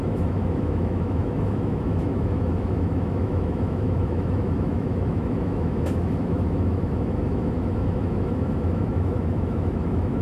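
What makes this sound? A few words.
airliner cabin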